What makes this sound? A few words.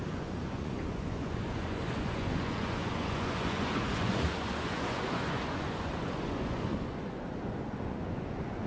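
ocean surf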